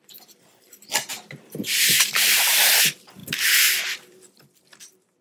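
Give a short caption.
Thin plastic pry card scraping along the seam of a laptop's plastic bottom cover.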